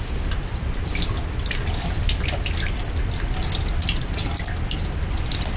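Thin stream of water running from a wall-mounted faucet into a stainless steel sink and splashing over a hand held under it. It makes an irregular patter of splashes and drips that starts about half a second in.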